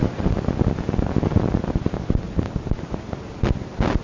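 Several short, sharp clicks and knocks over a steady hiss, most of them in the second half.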